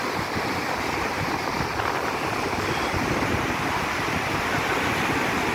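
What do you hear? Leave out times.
Ocean surf washing over a shallow sandy beach.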